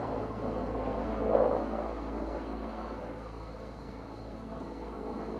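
Firefighting helicopter flying at a distance, a steady rotor and engine sound that swells briefly about one and a half seconds in.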